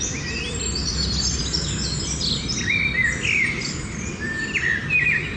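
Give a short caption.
Many birds chirping and singing together.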